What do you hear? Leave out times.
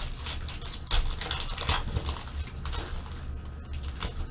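Foil trading-card pack wrappers being torn open and crinkled by hand, in irregular crackling bursts.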